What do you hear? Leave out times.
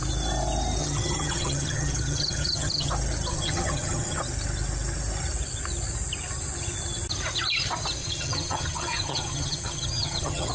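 Chickens clucking, with small birds chirping in short high runs over a low steady rumble.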